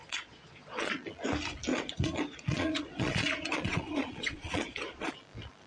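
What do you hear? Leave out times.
Two people chewing Maggi masala instant noodles close to the microphone.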